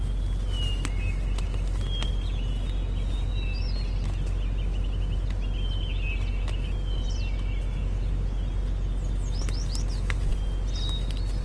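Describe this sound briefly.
Birds singing and chirping on and off in the background over a steady low rumble, with a couple of brief clicks.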